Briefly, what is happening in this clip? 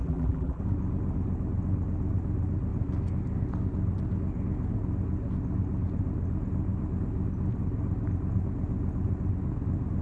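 6.0-litre LQ4 V8 in a Chevrolet Suburban idling steadily while warming up after a cold start, heard from behind through a single 3-inch exhaust with a high-flow Magnaflow cat and a Borla Pro XS muffler.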